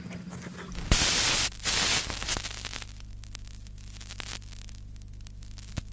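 Static and electrical hum: two loud bursts of hiss about half a second in, then a steady low hum with scattered crackles and clicks.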